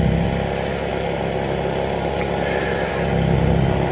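An engine running steadily at an even pitch.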